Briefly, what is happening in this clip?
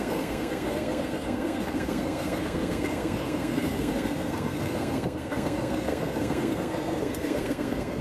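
Double-stack container train of well cars rolling past steadily, wheels clattering over the rail joints.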